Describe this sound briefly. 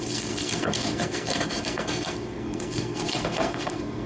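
Large kitchen knife cutting through a crispy, oven-toasted grilled cheese sandwich on a countertop.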